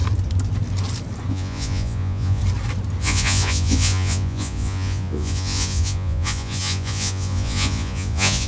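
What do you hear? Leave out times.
Tint brush stroking hair dye through wet hair extensions laid on aluminium foil: quiet, irregular scratchy strokes with light crinkling of the foil.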